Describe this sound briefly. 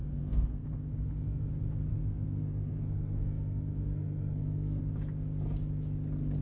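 A 1998 Honda Civic hatchback's four-cylinder engine running steadily, heard from inside the cabin while the car rolls slowly.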